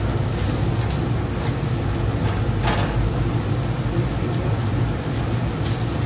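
Meat sizzling on a commercial gas-fired grill: a steady hiss over a low hum, with a few light clicks of metal tongs on the wire basket and grate.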